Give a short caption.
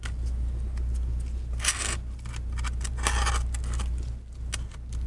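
Scattered scrapes and clicks of a pry tool and broken glass fragments against an iPad's metal frame, as glass shards and glue residue are cleared from the edge, over a steady low hum.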